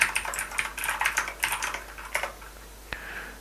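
Typing on a computer keyboard: a quick run of keystrokes, a pause of about a second past the middle with one lone click, then a few more keys near the end.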